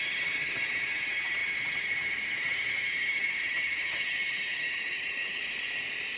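Bemo model train of a Rhaetian Railway electric locomotive with panorama coaches running through the station, giving a steady hissing whir.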